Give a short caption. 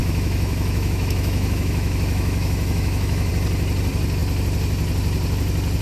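Honda Silverwing scooter's engine idling steadily, with a few light clicks of tools being handled.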